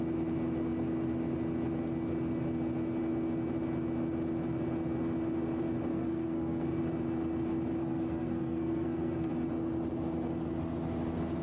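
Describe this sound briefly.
Steady cabin noise inside a Boeing 737-800 in flight: the drone of its CFM56 engines and the airflow, with a steady low hum of two pitches running through it.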